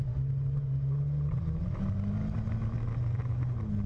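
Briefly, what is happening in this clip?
Skoda Felicia rally car's engine heard from inside the car under hard driving, its note repeatedly rising and falling with the throttle and gear changes.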